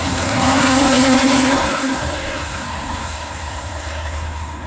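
Radio-controlled model aircraft flying past overhead: its motor and propeller whine grows louder, peaks about one and a half seconds in, then falls in pitch as it goes by and fades away.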